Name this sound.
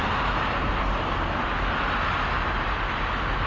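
traffic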